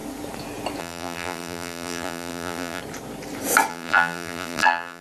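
Close-up chewing of a mouthful of raw beef liver, quiet at first, then a few loud, sharp wet smacks and clicks in the last two seconds.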